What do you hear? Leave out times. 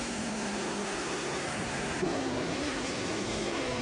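Modified pulling tractor's engine running hard under load as it drags the weight sled, its pitch wavering.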